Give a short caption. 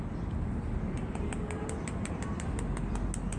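A spice container being tapped over a pan to shake out paprika.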